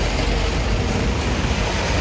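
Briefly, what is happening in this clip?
Truck engine idling with a steady low hum under a rushing noise.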